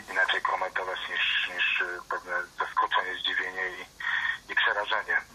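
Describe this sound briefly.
A man talking over a telephone line, the voice thin and narrow as in a phoned-in broadcast interview.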